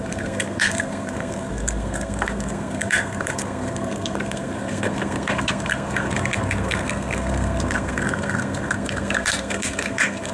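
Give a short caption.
A Toy Manchester Terrier chewing and crunching raw meaty bones.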